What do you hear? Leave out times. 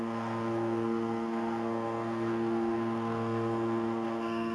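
Automatic square-bottom bag making machine running: a loud, steady hum of constant pitch.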